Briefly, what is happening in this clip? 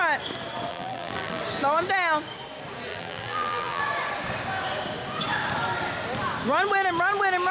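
Basketball shoes squeaking on a gym court floor.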